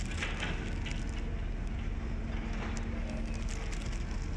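Steady low rumble and hum of a large car ferry's engines, with scattered crackles and clicks about half a second in and again around three seconds.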